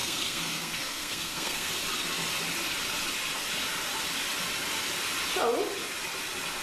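Water running steadily from a tap, with a brief vocal sound about five and a half seconds in.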